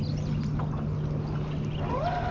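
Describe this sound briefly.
Boat's electric trolling motor humming steadily.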